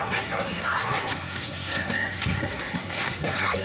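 Hand pruning shears snipping through twigs: two sharp clicks about a second apart, the first the louder, over children's voices in the background.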